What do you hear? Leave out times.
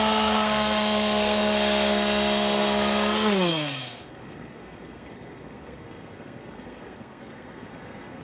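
Stihl two-stroke chainsaw revving at full throttle with a steady high note.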